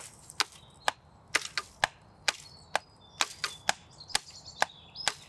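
Wooden sticks knocking on a fallen log in a steady pulse of about two sharp knocks a second, with extra quick strikes added between some of the beats.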